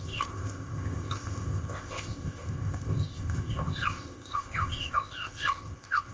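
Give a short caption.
Domestic chickens clucking in short, scattered calls while pecking at an orange held out by hand.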